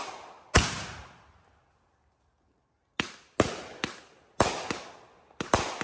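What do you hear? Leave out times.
Consumer aerial fireworks going off in a backyard show.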